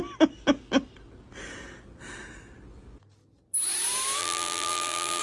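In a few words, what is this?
laughter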